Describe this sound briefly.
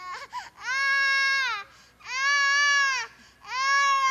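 High-pitched crying: three drawn-out wails.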